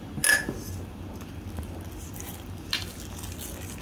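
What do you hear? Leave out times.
Nigella and sesame seeds being sprinkled by hand over egg-washed dough in a baking tray: faint light ticks.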